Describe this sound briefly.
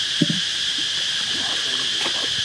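Steady high-pitched insect drone, a constant whine at two pitches. A few brief soft thumps stand out over it.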